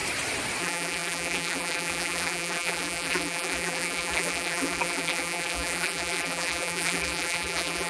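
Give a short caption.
Steady rain falling onto a pond's surface, an even hiss throughout.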